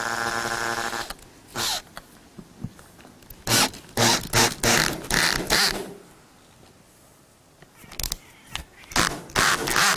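Makita cordless drill driving self-tapping screws through cable clamps into metal trim. It starts with one steady motor run that stops under one and a half seconds in, then comes short trigger bursts: one alone, a quick cluster of about five a little before the middle, and another cluster near the end.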